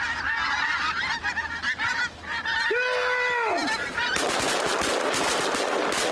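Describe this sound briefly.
A large flock of pink-footed geese calling in a dense, overlapping chorus of high honks.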